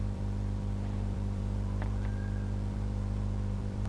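Steady low electrical hum with a buzzy series of overtones, carried by the recording between spoken lines; a faint click sounds once, near the end.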